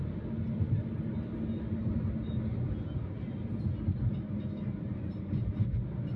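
Engine and road noise heard from inside a moving vehicle: a steady low rumble with a steady hum running through it.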